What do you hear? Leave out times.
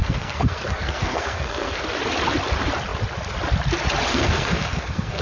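Water gurgling and lapping along the hull of a sailboat moving slowly under sail, with wind buffeting the microphone in low gusts. A few short knocks sound.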